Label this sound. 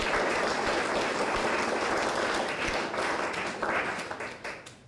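audience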